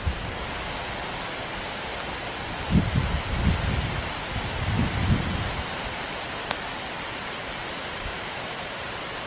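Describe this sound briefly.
Thunderstorm: steady rain hiss.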